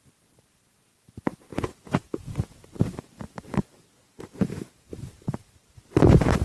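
Handling noise from a camera being moved about and covered: scattered clicks, knocks and rubbing on the microphone, with a louder burst of rubbing a little after five and a half seconds in.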